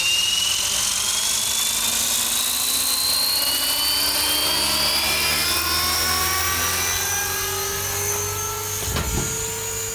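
JR Forza 450 radio-controlled helicopter spooling up with a whine that rises in pitch, then holding a steady whine as it lifts off and flies away, growing fainter over the last few seconds. A brief low thump about nine seconds in.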